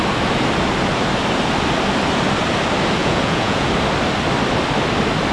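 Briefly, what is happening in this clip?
Waterfall pouring down a rock face into a rocky mountain stream: a steady, even rush of water.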